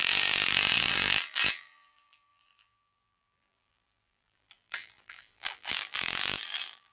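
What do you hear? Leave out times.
Cordless power drill driving bolts into a solar panel's steel mounting rail.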